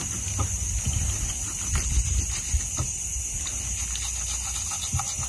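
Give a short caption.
Knife filleting a trout on a wooden cutting board.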